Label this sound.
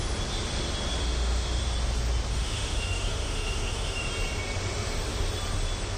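background noise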